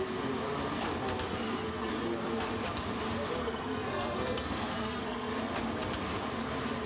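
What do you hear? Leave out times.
Machinery of an automated barbari-bread line, a conveyor with a dough-grooving press, running with a steady, loud mechanical din.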